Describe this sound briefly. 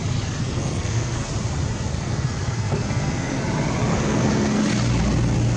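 Steady low hum of motor-vehicle engines running.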